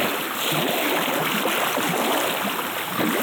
Sound of the surf, Russia, The White Sea. - Sound of the surf.
Cape Vazhennavolok. Sound of the surf.
Мыс Важеннаволок. Шум прибоя.